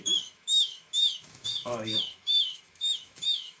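Hand-reared canary chick calling over and over, short high chirps that bend downward in pitch, two or three a second: the begging calls of a fledgling being hand-fed.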